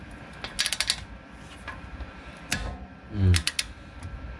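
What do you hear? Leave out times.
Hand tools working a brake caliper bolt: a torque wrench and an open-end wrench on the slide pin, giving sharp metal clicks and knocks scattered through.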